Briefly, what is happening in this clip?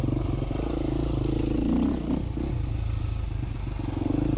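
KTM 350 dirt bike's four-stroke single-cylinder engine running steadily under the rider while riding a rutted trail.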